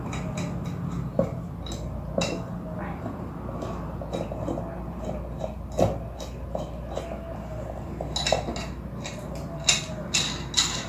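Small plastic clicks and rattles of a disposable plastic vaginal speculum being closed and drawn out by hand, scattered at first and coming thick and fast in a quick cluster near the end.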